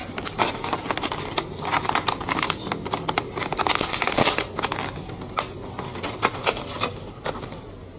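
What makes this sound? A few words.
plastic container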